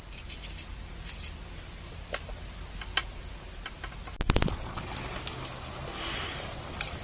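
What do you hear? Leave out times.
Knife slicing vegetables against a plate, a few light clicks.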